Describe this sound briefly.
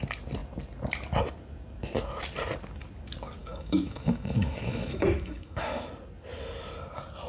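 Close-miked mouth sounds of eating saucy noodles: chewing and slurping strands, with a metal fork clinking and scraping on a plate. Irregular small clicks throughout, with a few sharper, louder clicks.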